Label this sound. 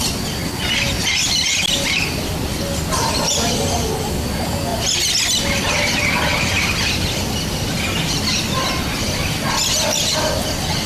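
bird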